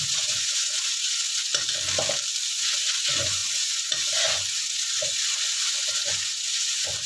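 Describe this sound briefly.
Rice vermicelli and winged beans sizzling steadily in a hot wok, with a metal spatula scraping and knocking against the wok at irregular intervals as it is stirred and turned. The noodles are being fried hot enough to scorch slightly into a crust.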